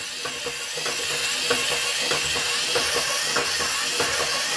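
Two toy walking robots running on a tabletop: a steady whir from the large robot's TT geared motor, with the small wind-up robot's clockwork running, and rapid plastic clicking as their feet step on the table.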